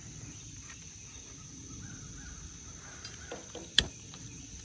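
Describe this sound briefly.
Steady high-pitched chirring of insects in the woods, with a few sharp clicks and knocks of cookware.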